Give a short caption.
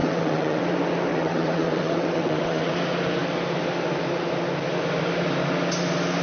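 Air-fed paint spray gun hissing steadily as paint is sprayed onto motorcycle parts, over a steady machine hum.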